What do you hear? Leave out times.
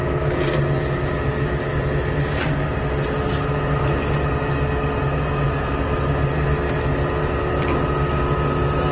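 Davit winch hoisting a ship's rescue boat on its wire fall.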